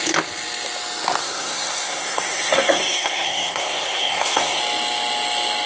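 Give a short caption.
Homebrew 40-metre regenerative receiver's speaker putting out steady static hiss with several faint steady whistle tones.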